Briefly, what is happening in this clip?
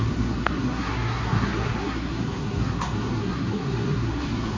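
JR 205-series electric train standing at a platform, its onboard equipment giving a steady low hum, over an even hiss of rain.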